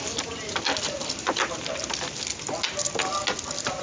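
Wet cast net being gathered into a wooden canoe: several irregular sharp splashes and knocks as the net and its catch slap the water and the hull.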